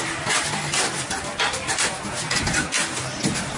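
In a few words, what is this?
shovel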